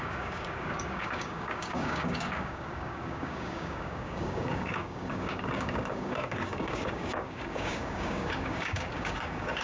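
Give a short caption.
Small steel leghold trap (a mink or muskrat trap) being handled and set by hand.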